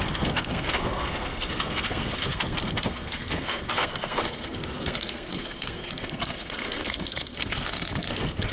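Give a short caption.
Mountain bike rolling downhill over a rough dirt and stone track: the tyres crunch on gravel and the bike rattles over bumps in many sharp ticks, with wind buffeting the microphone.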